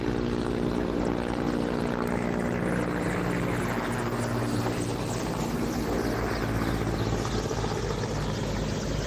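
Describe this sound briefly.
Military transport helicopter's rotors and turbine engines running steadily through lift-off, climb and a pass overhead.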